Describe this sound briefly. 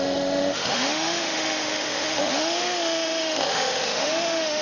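Husqvarna two-stroke chainsaw being revved hard again and again, its pitch climbing and falling with each blip of the throttle, with a few stretches held steady at high revs.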